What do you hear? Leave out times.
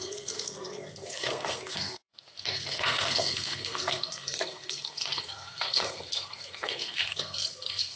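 Pabda fish frying in hot mustard oil in a kadai: a steady sizzle full of small crackling pops.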